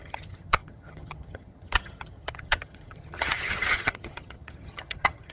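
Prostrating pilgrims' wooden hand boards clacking and knocking on stony ground, with gravel scuffing underfoot and a longer scrape of a body sliding over the gravel near the middle.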